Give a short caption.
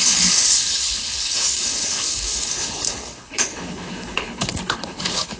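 A rotary carving handpiece winds down after grinding walrus ivory.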